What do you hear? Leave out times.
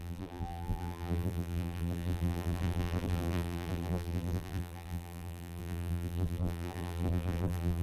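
Mountain bike riding fast down a dirt flow trail: tyres rumbling over the ground and the bike rattling and knocking over bumps.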